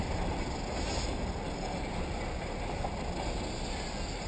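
Radio-controlled off-road model cars racing on a dirt track, a steady mix of distant motor noise and outdoor wind.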